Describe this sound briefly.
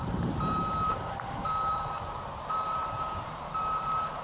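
Triaxle dump truck backing up.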